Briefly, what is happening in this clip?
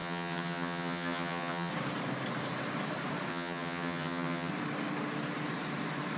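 Automatic facial tissue packing machine running: a steady, loud mechanical din with a faint steady tone underneath and occasional light ticks.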